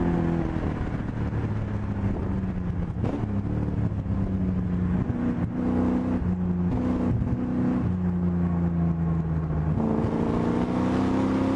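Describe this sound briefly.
MGB's Rover V8 engine heard from inside the car under hard acceleration.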